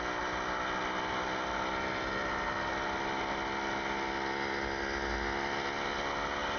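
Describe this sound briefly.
Jawa 20 Pionýr moped's 50 cc two-stroke single-cylinder engine running steadily under way.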